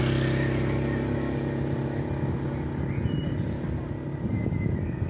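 Large touring motorcycle's engine running steadily as it rides past and away, fading out about four and a half seconds in.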